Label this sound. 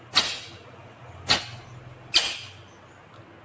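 parrot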